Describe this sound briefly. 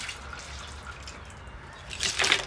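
Seafood boil broth sloshing and dripping in a large stock pot as pieces are lifted out.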